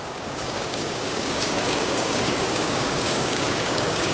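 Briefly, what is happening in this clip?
Steady rain falling, a continuous even hiss.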